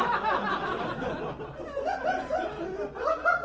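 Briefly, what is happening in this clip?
Audience laughing.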